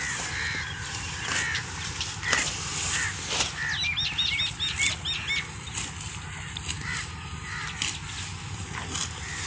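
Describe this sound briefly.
Birds calling in the open.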